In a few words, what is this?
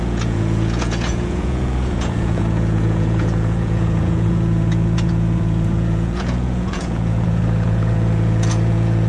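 excavator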